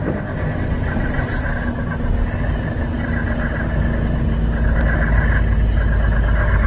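Steady low rumble of a road vehicle driving at an even speed, heard from inside the cab: engine and road noise with a faint steady hum.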